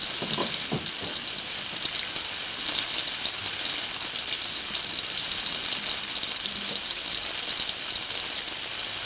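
Tomato slices frying in hot oil in a ceramic baking dish on a gas burner: a steady, high sizzling hiss.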